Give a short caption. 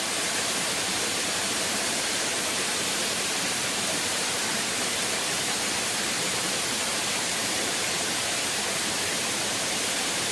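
Shallow mountain stream flowing over rocks: a steady, even rushing of water.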